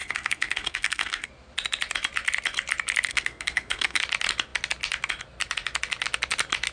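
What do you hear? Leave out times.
Mechanical keyboard with Otemu dustproof blue click-jacket switches being typed on fast.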